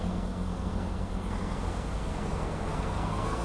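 Kawasaki Ninja ZX-6R's inline-four engine running at low, steady revs as the motorcycle rolls slowly in traffic, heard through a helmet microphone.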